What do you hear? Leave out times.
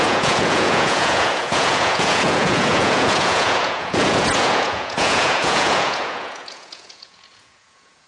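Loud, rapid gunfire-like cracks and explosive blasts from a staged blaster shootout with pyrotechnic charges.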